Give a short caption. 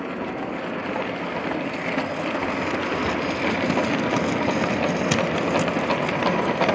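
O gauge model goods train rolling past on outdoor garden-railway track, its wagon wheels clicking over the rail joints.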